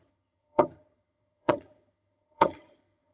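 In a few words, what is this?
wood chopping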